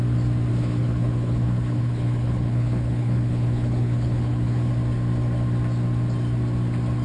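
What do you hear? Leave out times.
Steady low electric hum of running saltwater-aquarium equipment.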